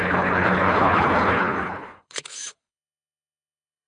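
Road traffic noise that fades out over about two seconds, then a single SLR camera shutter firing with a quick cluster of clicks, followed by silence.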